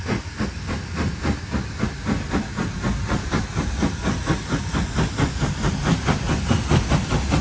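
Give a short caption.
GWR small prairie 2-6-2 tank engine 5526 working a goods train, its exhaust chuffing in sharp beats. A few spaced beats come first.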